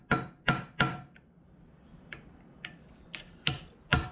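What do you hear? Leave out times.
Hammer striking a steel punch held against the slotted bush of a 1955 Fordson Major tractor's clutch pedal, clamped in a vise, to drive the tight bush out. Sharp, ringing metal-on-metal blows.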